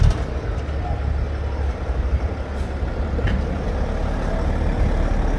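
BMW 730d's three-litre straight-six diesel starting, with a short burst as it catches, then idling steadily with a low rumble.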